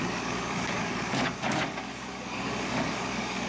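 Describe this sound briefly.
JCB 3DX backhoe loader's diesel engine running steadily under load as its bucket pushes an overturned tractor trolley back upright, with several sharp metal clanks and knocks.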